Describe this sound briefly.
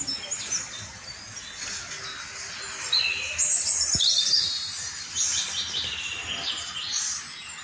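Songbirds chirping and singing: a steady mix of short high calls and quick trills.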